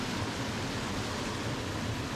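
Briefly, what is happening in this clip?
Small creek waterfall rushing and splashing over rocks close by: a steady, loud, full rush of falling water.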